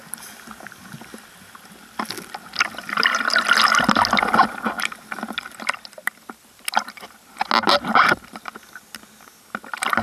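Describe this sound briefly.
Seawater rushing and splashing around a bodyboard and its board-mounted camera.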